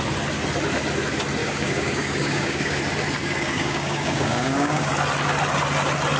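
Sand-and-water slurry gushing from a river sand dredge's discharge hose into a truck bed, over the steady drone of an engine running.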